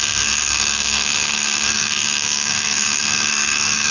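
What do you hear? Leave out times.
Electric tattoo machine buzzing steadily as its needle works ink into skin.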